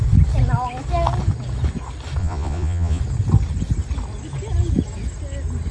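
Footsteps of several people walking on a dirt track, sandals slapping at irregular intervals, over a steady low rumble of wind on the microphone.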